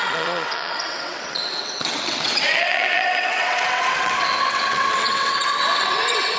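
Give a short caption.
Basketball game on an indoor court: the ball bouncing and players' feet on the floor, with shouting voices of players and spectators echoing through a large sports hall.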